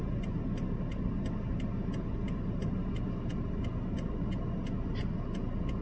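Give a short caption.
Car engine idling steadily.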